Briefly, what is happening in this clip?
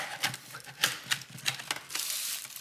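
Plastic snap clips of an MSI GF65 Thin laptop's bottom cover clicking and cracking loose as a pry tool works along the front edge: a quick run of sharp clicks, a brief scrape.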